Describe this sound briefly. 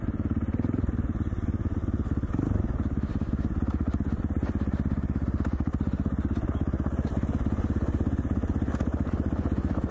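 KTM 450 dirt bike's single-cylinder four-stroke engine running under way, the revs rising and falling with the throttle.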